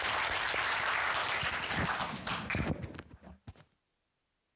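Audience applauding, the clapping thinning out and dying away, ending about three and a half seconds in.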